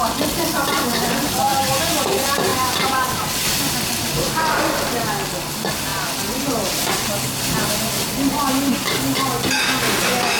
Cooking Khao Pat
WLD, Bangkok, Thailand, cooking, market, food
Khlong Toei, Bangkok, Thailand, July 2010